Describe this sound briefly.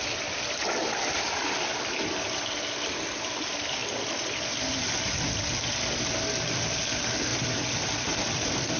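Swimming pool water trickling and lapping.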